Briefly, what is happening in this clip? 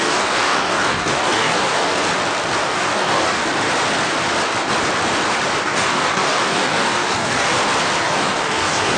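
A long string of Chinese firecrackers going off without a break, a dense rapid crackle of bangs.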